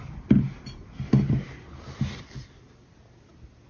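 Kitchen knife cutting boiled new potatoes on a wooden cutting board: a few soft knocks as the blade meets the board in the first two seconds or so.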